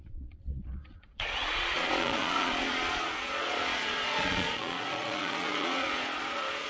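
Angle grinder switched on about a second in, spinning up with a rising whine, then running steadily as it grinds old paint and Bondo off the steel quarter panel on a worn disc.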